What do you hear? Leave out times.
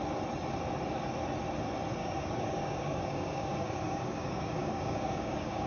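Commercial wok stove running steadily: an even rush from the gas burner and its blower fan, with a constant hum over it.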